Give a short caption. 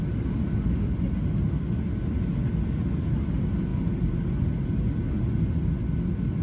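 Cabin noise inside a Boeing 737-700 on final approach, heard at a window seat over the wing: a steady low rumble of airflow and CFM56-7B engines at approach power, with a faint steady whine from the engines.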